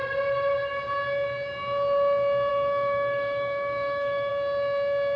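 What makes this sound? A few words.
warning siren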